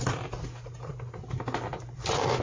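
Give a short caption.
A cardboard box with metal clasp tabs being handled and opened by hand.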